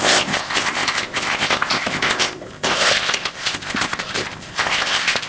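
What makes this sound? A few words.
newspaper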